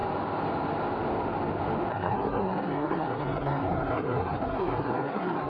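Detroit Diesel Series 50 diesel engine of a 1997 Orion V transit bus running steadily. The bus has a slightly overblown turbocharger.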